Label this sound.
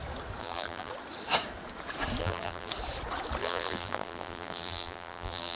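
water splashing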